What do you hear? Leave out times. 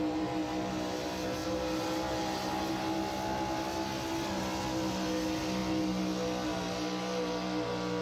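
Pickup truck engine pulling a weighted sled.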